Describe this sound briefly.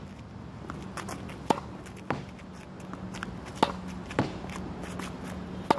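Tennis ball being hit against a practice wall.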